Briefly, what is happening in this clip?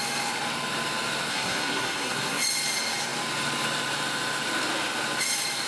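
Butcher's meat band saw running steadily with a high blade whine.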